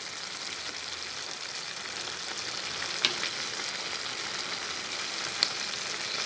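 Pork liver stir-fried with onion, spring onion and chili sizzling in a stainless pan on the heat, a steady frying hiss with a few sharp pops, the first about halfway through and two more near the end.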